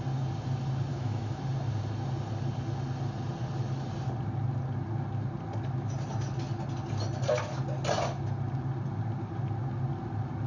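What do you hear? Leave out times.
Steady low hum of a running kitchen appliance motor.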